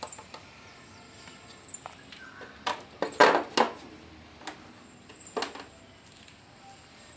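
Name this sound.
handling noise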